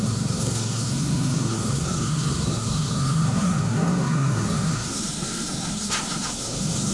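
A steady low droning hum over the hiss of burger patties sizzling on a grill, with a couple of sharp clicks of a metal spatula against the grill grate, one near the end.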